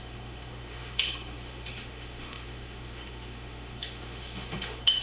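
A metal utensil clinking and scraping against a ceramic bowl a few times as food is scooped up and eaten, with a louder knock near the end, over a steady low hum.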